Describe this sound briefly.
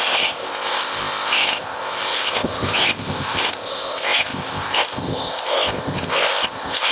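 Electric string trimmer running, its motor whine dipping in pitch again and again as the spinning line cuts into grass, with the crackle of the cut grass.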